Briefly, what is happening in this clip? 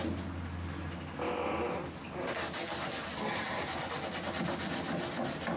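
A cloth rubbing wood stain into the inside of a wooden cabinet in quick back-and-forth strokes.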